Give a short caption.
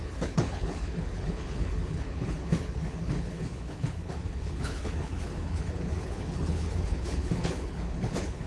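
Running noise of a moving train heard from inside: a steady low rumble with irregular clacks and knocks of the wheels over the rails.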